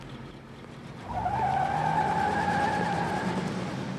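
Car tyres squealing in a skid: one steady high screech that starts about a second in and lasts a little over two seconds, over the low noise of the car.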